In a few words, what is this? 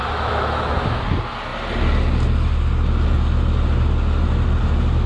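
heat pump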